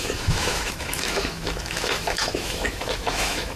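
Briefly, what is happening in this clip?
Close-up chewing and biting of a chicken gyro wrap in a soft flour tortilla.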